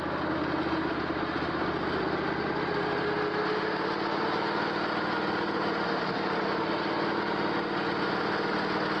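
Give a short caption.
Riding lawn mower engine running steadily at speed, heard close up from the mower being ridden.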